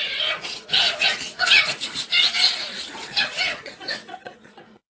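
A person laughing in repeated giggling bursts, cutting off suddenly about four and a half seconds in.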